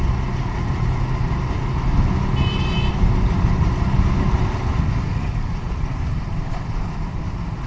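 Motorcycle running at riding speed in traffic, a steady low engine and road rumble. A vehicle horn beeps briefly about two and a half seconds in, and a fainter beep sounds about seven and a half seconds in.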